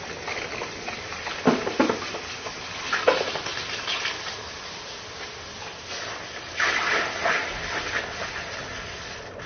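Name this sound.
metal quenching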